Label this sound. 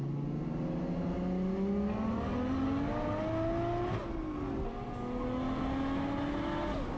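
car engine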